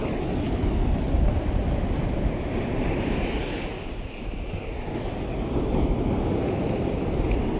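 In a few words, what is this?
ocean waves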